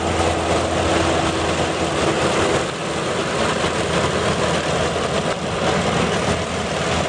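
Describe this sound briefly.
Half-feed combine harvester running steadily as it cuts and threshes wheat, its engine and threshing mechanism making a continuous machine noise.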